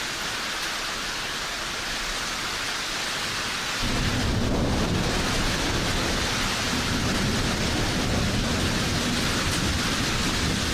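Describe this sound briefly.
Steady rain falling.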